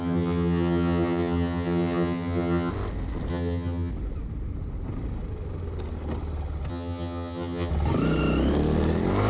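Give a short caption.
Single-cylinder four-stroke motorcycle engine pulling along a rough dirt trail, heard close from the bike itself. The engine note rises and falls several times as the throttle is opened and closed.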